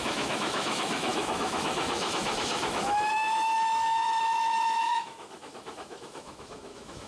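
Steam locomotive 7812, a GWR Manor class 4-6-0, working hard uphill with a loud, rapid, even exhaust beat. About three seconds in comes a single whistle blast lasting about two seconds, a steady note. After the whistle the sound drops suddenly and goes duller as the train runs into the tunnel.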